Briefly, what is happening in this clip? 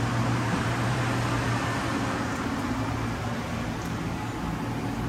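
Steady machine hum: fan noise over a low, even electrical drone, with no change in pitch or level.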